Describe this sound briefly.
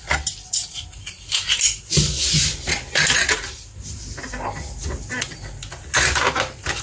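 A package being cut open with a box cutter and handled: irregular clicks, taps and scrapes, with a few louder knocks.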